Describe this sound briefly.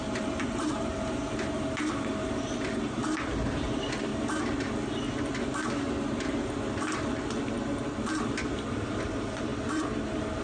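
AP100 automatic labeling machine with an L261 feeder running: a steady motor hum and whir.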